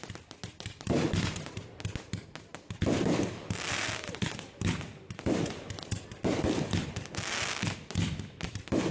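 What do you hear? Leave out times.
Fireworks display.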